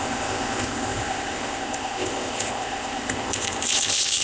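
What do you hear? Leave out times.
3D printer running: a steady hum with a faint steady tone.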